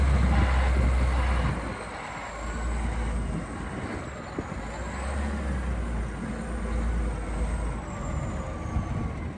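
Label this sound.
wheel loader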